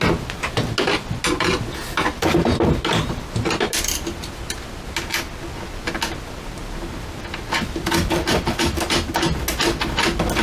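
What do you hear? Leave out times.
Nuts and bolts being fitted and tightened by hand on a cyclekart's metal nose-cone mounting brackets.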